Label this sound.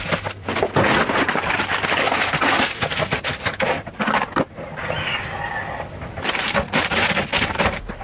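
snack wrappers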